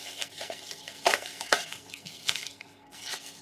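Handling and unpacking of a boxed power supply: rustling packaging with irregular sharp clicks and knocks, over a faint steady hum.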